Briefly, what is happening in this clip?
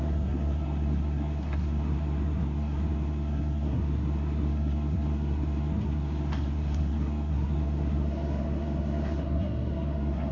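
Kubota mini digger's diesel engine running steadily with its hydraulics working as the arm pulls fence posts out of the ground.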